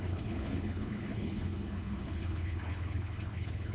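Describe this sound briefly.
Norfolk Southern freight trains rolling past close by, a manifest of boxcars and tank cars and a double-stack intermodal.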